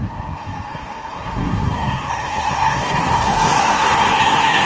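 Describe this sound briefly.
Class 390 Pendolino electric train passing at speed, after a low rumble of wind on the microphone.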